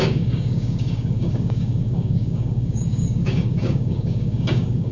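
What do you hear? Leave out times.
Mercedes-Benz garbage truck with a Faun Rotopress body idling steadily with a low hum. Scattered knocks and clatter come from bins and refuse being handled at the rear loader.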